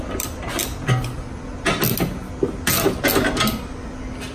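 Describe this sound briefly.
Hand ratchet with a 17 mm socket clicking in quick runs as the skid plate bolts are tightened, with short pauses between runs.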